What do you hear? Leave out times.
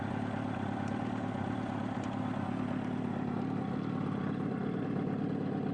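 Kawasaki ZX-7R inline-four with Keihin FCR carburettors running in first gear on a rear stand.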